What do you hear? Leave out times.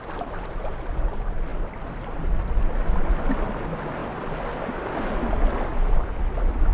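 Sea waves washing up a gravel beach and drawing back.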